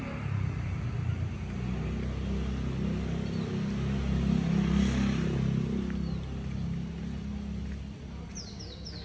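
A car engine running, a low wavering hum that swells around the middle and eases off near the end. A few short high chirps sound just before the end.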